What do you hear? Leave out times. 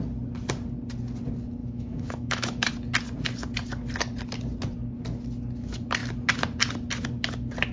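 Tarot cards being handled, shuffled and flipped, giving a scatter of sharp irregular clicks and snaps, bunched in a few quick runs, over a steady low hum.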